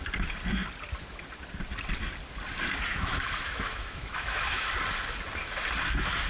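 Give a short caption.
Water splashing and sloshing close to the microphone as a swimmer moves through a flooded canyon pothole. Irregular low thumps run through it.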